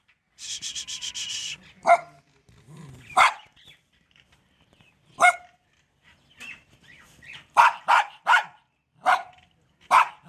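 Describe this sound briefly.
White spitz-type dog on a chain barking in short barks, singly and in quick runs of two to four.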